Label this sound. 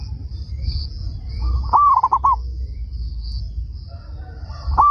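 zebra dove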